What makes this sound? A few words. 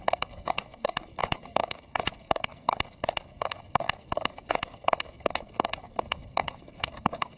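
dog footsteps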